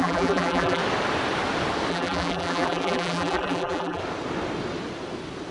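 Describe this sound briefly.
Ocean waves washing onto a shore.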